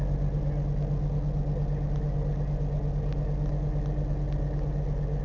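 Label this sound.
truck engine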